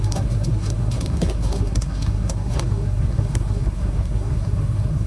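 A vehicle engine idling steadily close by, with scattered light clicks and knocks over it.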